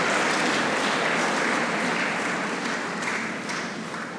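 Audience applauding, the applause gradually dying away and thinning to scattered claps near the end.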